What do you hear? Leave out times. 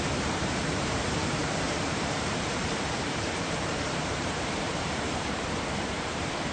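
Heavy rain falling steadily.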